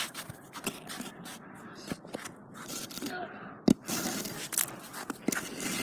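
Handling noise from a phone being carried and moved: irregular rubbing, scraping and clicking against the microphone, with one sharp knock about three and a half seconds in.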